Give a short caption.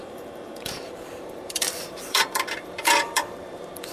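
Irregular metallic clicks, clinks and knocks of tools and metal parts as a microwave oven is taken apart and its components disconnected and removed.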